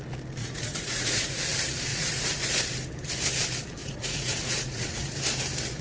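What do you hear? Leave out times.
Thin plastic shopping bag rustling and crinkling on and off as it is opened and handled, over a steady low hum.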